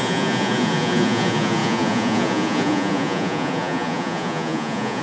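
Class 357 Electrostar electric multiple unit moving along the platform: a steady rumble of wheels on rail with a faint motor hum, slowly getting quieter.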